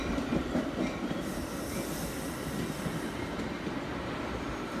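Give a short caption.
Metra bi-level push-pull commuter train rolling into the station and braking to a stop.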